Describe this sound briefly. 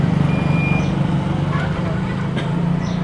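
A vehicle engine idling with a steady low hum, and faint outdoor background noise.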